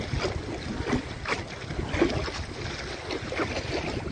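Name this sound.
lake waves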